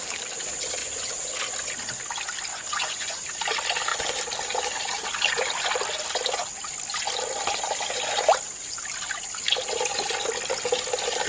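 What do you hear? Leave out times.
Insects droning in a steady high tone throughout.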